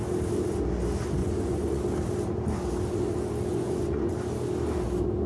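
Hand pump-up sprayer hissing as it mists encapsulating carpet cleaner onto the steps, the hiss breaking off briefly about every second and a half. A steady low hum runs underneath.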